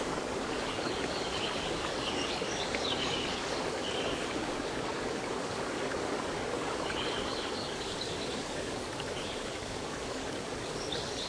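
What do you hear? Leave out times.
Steady rush of a flowing river.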